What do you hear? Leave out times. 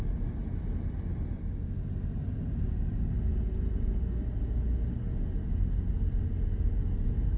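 Car driving along a road, heard from inside the cabin: a steady low rumble of tyres and engine that swells a little now and then.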